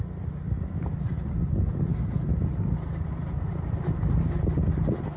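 Motorcycle engine running steadily, a continuous low rumble mixed with wind noise on the microphone as the bike rides along.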